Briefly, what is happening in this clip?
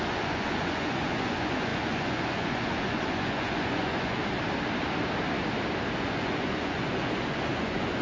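Krimml Waterfalls: a steep cascade of white water pouring over rock ledges, making a loud, steady rush of falling water.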